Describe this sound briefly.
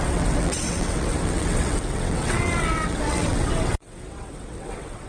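Loud, steady din of coach engines running at a bus terminal.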